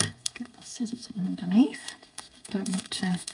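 A woman's voice murmuring under her breath while her fingernail scratches and picks at sticky tape on a packaging tube, with a few sharp scratches or taps near the start and just before the end.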